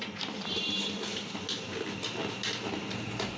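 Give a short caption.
Low room noise with a steady hum and a few faint light clicks.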